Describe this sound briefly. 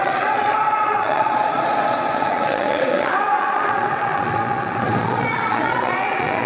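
Indoor basketball game: the ball bouncing on the court amid players' and spectators' shouting, echoing in a large gymnasium.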